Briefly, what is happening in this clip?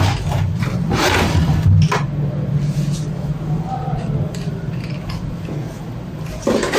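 Opened Dell desktop computer cases being shifted about on a table: a few scattered knocks and clicks of the metal chassis.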